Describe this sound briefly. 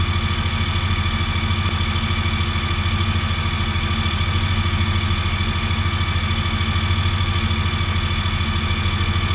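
A 5.9-litre Cummins turbo-diesel in a Dodge Ram 3500 idling steadily, with an even low hum that does not change.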